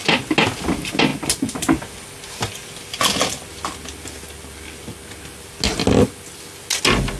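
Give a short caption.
Scattered light taps and scratchy strokes of a pen or marker on paper.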